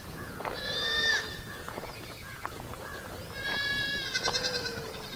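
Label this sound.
goat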